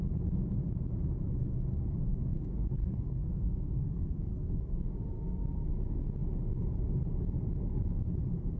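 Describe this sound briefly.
Steady low rumble of a car driving: engine and road noise, even throughout, with no sharp knocks or impacts.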